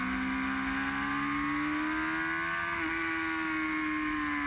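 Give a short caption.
Onboard sound of a high-revving inline-four sport bike engine at speed, loud and steady, its note slowly rising and falling with the throttle.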